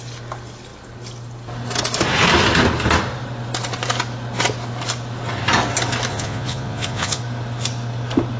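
Oven being opened and its wire rack pulled out, with a glass baking dish in parchment on it: a loud clattering burst about two seconds in, then scattered metallic clicks and clinks as the rack and dish are handled. A steady low hum runs underneath.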